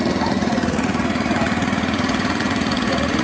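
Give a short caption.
Small engine running steadily at an even speed, with faint voices behind it.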